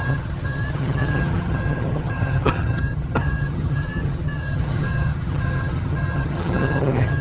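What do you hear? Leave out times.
Paragliding variometer beeping in an even, quick train of high beeps, the sound it makes while the glider is climbing in lift.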